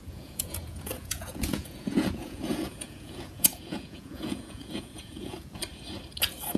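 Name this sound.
frost scraping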